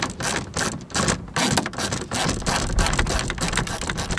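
Hand ratchet clicking rapidly as it is swung back and forth to run in a long bolt, several clicks a second in an uneven rhythm. Wind rumbles on the microphone underneath.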